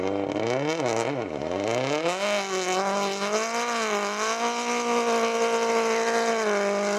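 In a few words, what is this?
rally car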